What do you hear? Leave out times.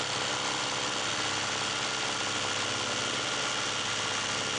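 Electric sewing machine running steadily at speed, its needle stitching a dense zigzag satin fill.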